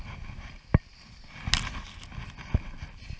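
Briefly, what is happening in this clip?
Handling noise on an action camera.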